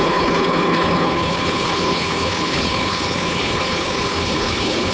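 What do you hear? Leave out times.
Powerworks 1700 PSI electric pressure washer running, its motor and pump giving a steady whine, while the wand, fitted with a soap bottle attachment, sprays water onto a car's body. The hiss and splash of the spray rise and fall as the stream moves over the car.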